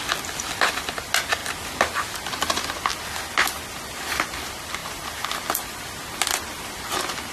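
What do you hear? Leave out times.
Plastic shrink wrap being slit with a knife and peeled off a Blu-ray case: scattered crinkles and clicks.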